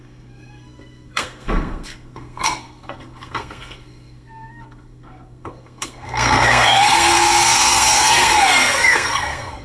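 Sliding compound miter saw started, run briefly through a crosscut in a small piece of wood and let wind down, its motor whine rising, holding and falling away over about three seconds. A few sharp knocks of the wood being handled and set on the saw come before it.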